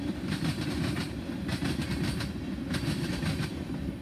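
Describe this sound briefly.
Freight train cars rolling past close by: a steady rumble of steel wheels on rail, with repeated clacks as the wheels cross rail joints.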